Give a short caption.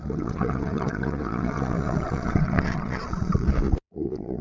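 Underwater sound heard through a diving camera's housing: a steady wash of water noise and gurgling.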